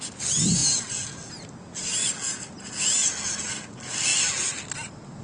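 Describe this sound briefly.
Small electric motor and gearbox of a radio-controlled scale truck whining in four bursts of throttle, the pitch rising and falling with each burst.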